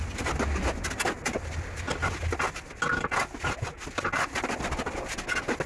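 Bricklaying: a steel trowel scraping mortar from a tray and hollow clay bricks being set and tapped into their mortar bed, making an irregular run of short clicks, knocks and scrapes.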